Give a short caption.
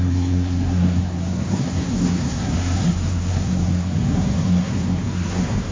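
Motorboat engine running at speed under a rush of wind and water.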